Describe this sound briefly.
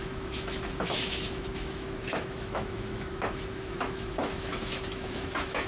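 Vintage railway carriage interior: a steady hum under irregular clicks, knocks and rattles scattered throughout.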